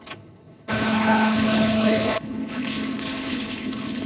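A loud mechanical whir with a steady hum starts suddenly about a second in and cuts off a second and a half later. Then shelled corn kernels pour and rattle into the hopper of a grain moisture tester.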